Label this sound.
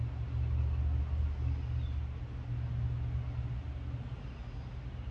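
car engine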